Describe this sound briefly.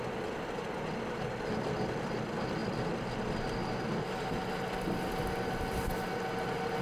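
Metal lathe turning an automatic transmission's torque converter while the cutting tool cuts it open: a steady machining hum with a few held tones.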